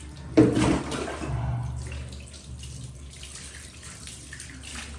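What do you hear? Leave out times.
Water scooped from a plastic tub with a plastic mug and poured over a wet shih tzu onto a tiled bathroom floor.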